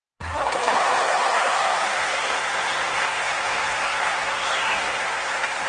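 Crowd applauding, a steady clatter of many hands that starts about half a second in.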